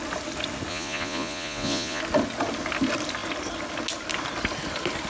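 Hot oil in a turkey fryer bubbling and crackling as oil drips back into it from the freshly fried turkey draining in its wire basket. A sharp click comes a little past three and a half seconds in.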